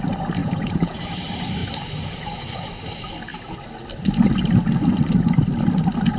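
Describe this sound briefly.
A scuba diver breathing through a regulator underwater.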